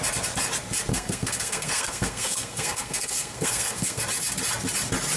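Black felt-tip marker writing on paper: a quick run of short, faint pen strokes as words are lettered.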